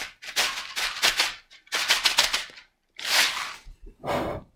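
Dry lentils rattling and rustling in their packet as a handful is shaken out into a hand, in about five short bursts of fine clicking grains.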